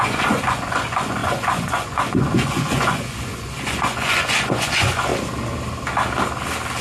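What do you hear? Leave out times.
Two kittens wrestling and pawing on a carpeted floor and a cat toy's fabric cover.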